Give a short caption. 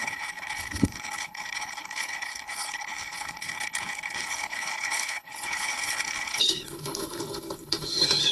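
Very young kitten meowing while it defecates.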